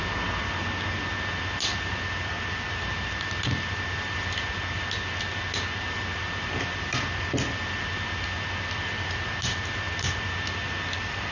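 Plastic Lego bricks clicking as pieces are pressed onto a small model car: about seven sharp, separate clicks, the two loudest near the end.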